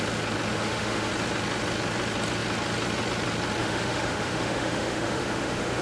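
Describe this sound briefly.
An engine idling steadily, an even hum that does not change.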